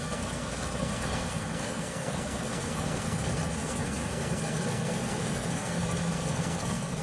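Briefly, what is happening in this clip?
Mitsubishi dump truck's diesel engine running steadily under load as the truck works its chained rear wheels through deep mud.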